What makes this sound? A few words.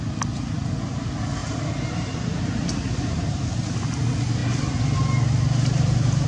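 rumble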